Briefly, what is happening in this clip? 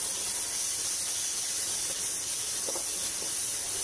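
Sliced onions and tomatoes with chilli powder sizzling in hot oil in a nonstick pan, stirred with a wooden spatula.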